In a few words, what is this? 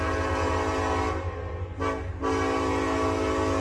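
freight train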